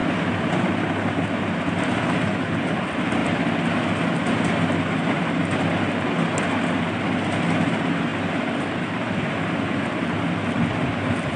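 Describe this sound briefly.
Steady low background noise with a faint hum.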